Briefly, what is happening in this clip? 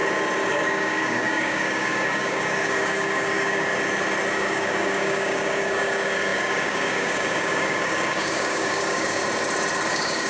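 Boring/milling machine running steadily as its large fly-cutter takes a facing pass across a warped Ford Model A cylinder head, with a steady high whine over the machine noise.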